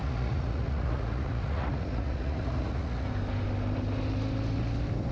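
Motorcycle engine running steadily under way at a constant pace, with a faint tone in it rising slowly about halfway through.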